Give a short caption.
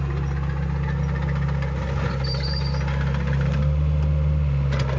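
Mini crawler bulldozer's diesel engine running steadily as the machine pushes dirt, with occasional clanks and rattles from its tracks and blade.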